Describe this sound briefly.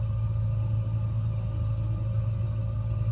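Gas fireplace burning.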